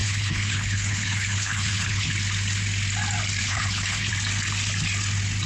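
Kitchen tap running into a stainless steel sink while a whole fish is rinsed under the stream by hand, with small splashes, over a steady low hum.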